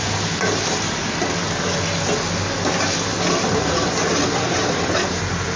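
Thick spinach-and-mutton curry (palak gosht) sizzling in a metal pot as a metal spoon stirs it round. There are a few sharp clicks, about one every two seconds, from the spoon against the pot.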